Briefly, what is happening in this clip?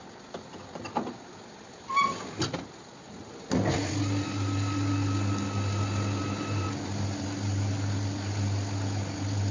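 Dishes and a plastic rack clattering as the rack is loaded into a commercial undercounter glass washer, with a short beep.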